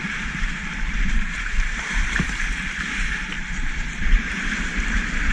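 Steady rushing hiss of river rapids heard from a kayak on the water, with a low rumble of wind on the microphone underneath.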